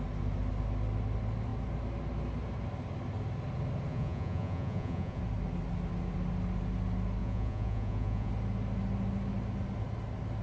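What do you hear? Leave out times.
MAN NL263 Lion's City city bus's six-cylinder diesel engine and drivetrain, heard from inside the cabin at the front, running steadily as the bus drives.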